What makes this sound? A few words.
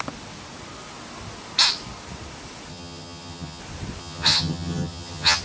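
frog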